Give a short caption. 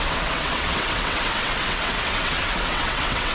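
Steady hiss of rushing river water flowing toward a waterfall.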